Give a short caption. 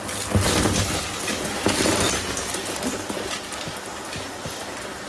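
Shark vacuum running steadily through its bare wand on carpet.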